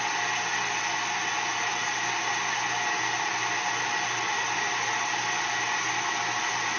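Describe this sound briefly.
Toilet cistern refilling after a flush: water hisses steadily through a newly fitted fill valve, with a thin whistling note in the hiss.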